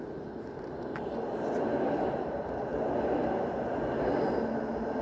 Soundscapes > Urban
voice 18-11-2025 20-1 tram
Rattikka, Tram, TramInTampere